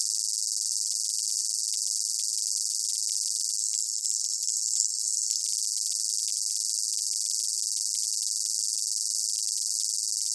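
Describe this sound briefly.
Steady high-pitched hiss and nothing else, with no change through the whole stretch: no drilling or machine sound can be heard.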